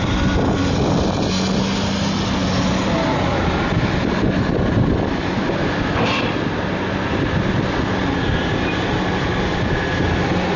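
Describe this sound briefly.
Engine of the bucket machine loading sludge into a truck, running steadily with a constant low hum.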